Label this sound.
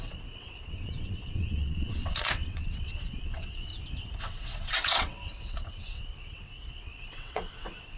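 rifle shot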